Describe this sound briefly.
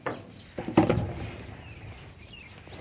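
Outdoor ambience with faint bird calls, broken by a few short sharp knocks and ticks.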